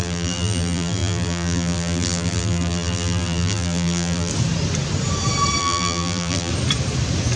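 Steady low outdoor rumble with no break, with a few faint clicks and short high chirps over it, and one brief pitched call with overtones about five and a half seconds in.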